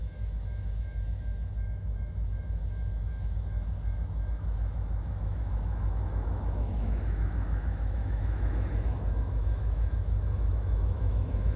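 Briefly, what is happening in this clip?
Freight train hauled by several diesel locomotives approaching and passing close by.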